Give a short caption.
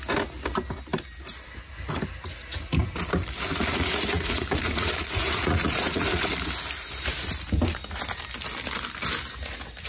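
Rummaging in a packed refrigerator: containers clicking and knocking on the shelves.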